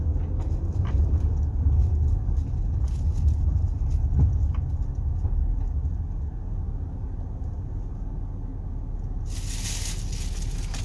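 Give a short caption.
Low car engine and road rumble heard from inside the cabin as the car rolls slowly and stops.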